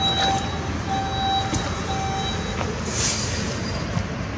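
Fire station alarm signal beeping in a steady on-off pattern, about one half-second beep a second, over the low steady running of fire trucks' diesel engines. The beeping stops about three seconds in, and a short hiss of air, typical of a truck's air brakes, follows.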